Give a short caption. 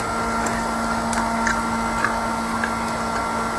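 Small electric desk fan running with a steady whir and hum, with a few faint light ticks scattered through it.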